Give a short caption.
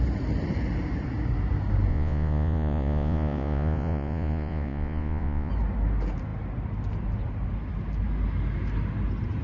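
A car engine idling, a steady low hum, with two faint clicks late on.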